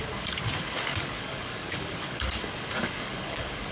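Typing on a computer keyboard: irregular single key clicks with short pauses between them.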